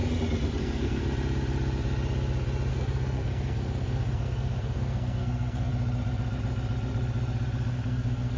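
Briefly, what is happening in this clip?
1991 Yamaha FZR600 Genesis's inline-four engine idling steadily.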